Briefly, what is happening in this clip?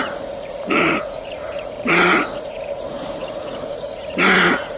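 Roe deer buck barking.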